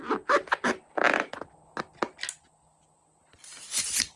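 A rubber balloon filled with liquid being handled and squeezed, giving a run of short rubbing and squeaking noises. About three and a half seconds in, a longer scissors cut is heard, then a sharp click near the end.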